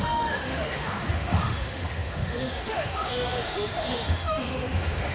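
Basketball bouncing on a hardwood gym floor, with spectators and players talking throughout in a large gym.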